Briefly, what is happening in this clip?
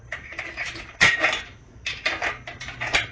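A small stamped open-end wrench and an Allen key clinking against the nut, bolt and steel rails of a bed-frame joint as the bolt is tightened.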